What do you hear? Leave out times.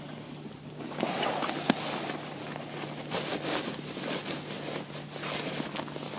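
Knocks and rustling from handling on a small fishing boat.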